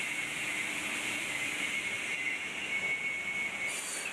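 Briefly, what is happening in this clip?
Automated crosscut saw line running.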